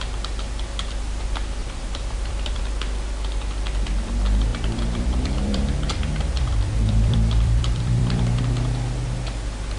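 Typing on a computer keyboard: a faint, irregular run of key clicks. A low hum swells underneath midway through.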